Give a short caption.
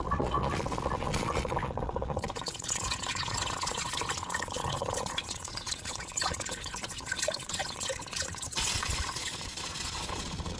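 Water running and pouring into a stock pot of beef broth, a steady splashing stream.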